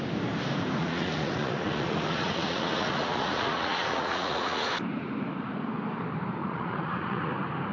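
Hawker Siddeley Dominie T1's twin rear-mounted Viper turbojets at take-off power, a loud steady jet roar as the aircraft rolls down the runway and lifts off. The roar turns suddenly duller about four and a half seconds in.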